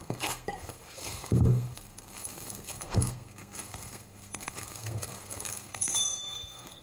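Handling of a ceramic bowl being covered with plastic cling film on a table: a few dull knocks as the bowl is moved and set down, faint crinkling of the film, and a short ringing clink about six seconds in.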